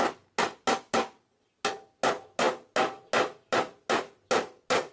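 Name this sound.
hammer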